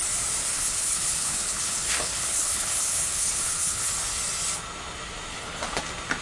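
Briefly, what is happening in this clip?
Garden hose spraying water onto a bicycle frame and wheels.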